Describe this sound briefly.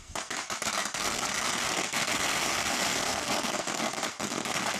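A long string of red Chinese firecrackers going off on the ground.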